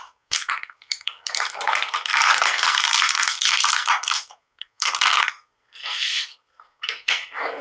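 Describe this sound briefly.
Unboxing handling sounds.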